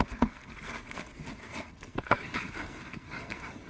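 Damp groundbait being rubbed by hand through a riddle (bait sieve) into a bucket: a gritty rustle and scrape, with a few sharp knocks.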